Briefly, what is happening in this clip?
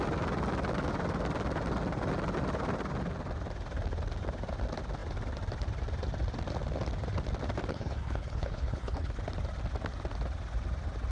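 Helicopter in flight, its rotor and engine heard through an open door with heavy wind rush on the microphone.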